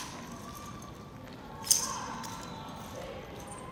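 Drill rifles being handled by an armed color guard: a light click just after the start and a louder sharp clack about one and a half seconds in, with a short echo after it.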